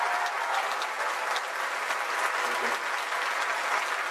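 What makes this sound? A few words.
applause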